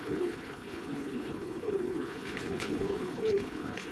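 Domestic pigeons cooing faintly, low warbling coos repeating on and off, with a couple of brief high-pitched sounds around the middle.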